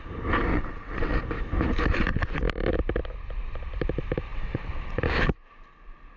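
Wind rumbling on the microphone with a quick run of sharp clicks and rattles as a freshly caught bluefin trevally is handled on the line; the sound cuts off suddenly about two-thirds of the way through.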